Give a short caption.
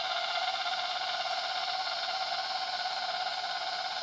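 Cicadas singing loudly: a steady, shrill drone of several held tones that slowly fades.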